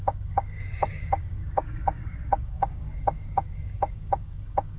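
Chevy Silverado hazard-light flasher ticking faintly and steadily in tick-tock pairs, a pair about every three-quarters of a second.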